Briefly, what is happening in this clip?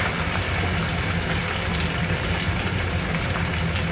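Oyster, chive and egg batter sizzling in hot oil in a non-stick frying pan as ladlefuls are poured in.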